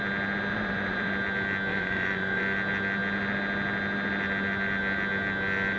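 A HobbyZone Champ RC plane's small electric motor and propeller running steadily at a constant pitch, with air rushing past, heard from a camera riding on the plane itself.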